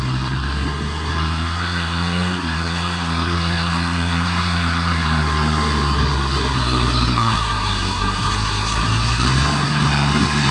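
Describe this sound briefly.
Kubota M6040SU tractor's four-cylinder diesel engine working under load while its rear rotavator tills wet mud. The engine note rises and falls repeatedly as the revs change, and it gets louder as the tractor comes close.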